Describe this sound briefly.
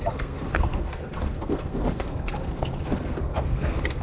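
Wind buffeting the microphone over small waves lapping and slapping against a small boat's hull, with a few sharp knocks scattered through.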